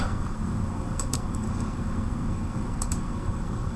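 A few faint computer mouse clicks: a close pair about a second in and another pair about three seconds in, over a low steady room hum.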